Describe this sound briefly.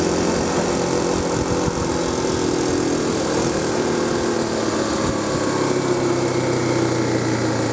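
Kawasaki KLX250S single-cylinder four-stroke engine running while the bike rides downhill, its pitch rising and falling with the throttle.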